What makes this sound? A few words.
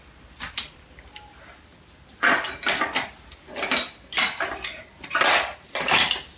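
hand tools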